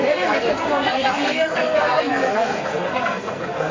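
People talking: overlapping chatter of several voices.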